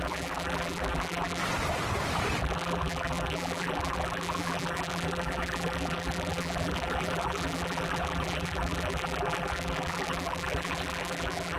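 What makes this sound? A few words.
creek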